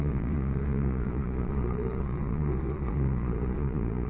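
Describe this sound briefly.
Honda CB1000R's inline-four engine running steadily under the rider while cruising through traffic.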